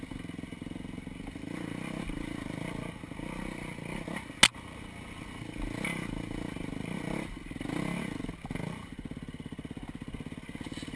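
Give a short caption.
Dirt bike engine running steadily at low revs while the bike is ridden over a rocky wooded trail.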